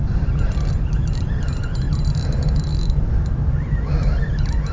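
Wind rumbling on the microphone, with light irregular clicking and ticking from a spinning reel and rod being handled.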